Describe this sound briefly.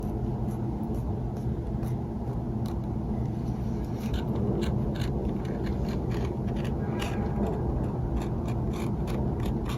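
Knife paring the edge of a leather insole: a run of short, quiet, irregular cutting and scraping strokes.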